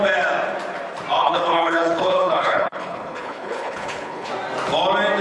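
A man speaking: the parade announcer's voice, naming a detachment's officers.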